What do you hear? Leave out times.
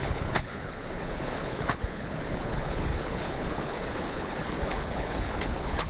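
Steady rushing of heavy rain and a swollen, fast-running mountain stream, with a handful of sharp clicks scattered through it.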